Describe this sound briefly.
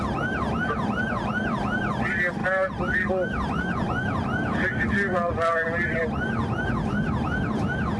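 Police car siren in a fast yelp.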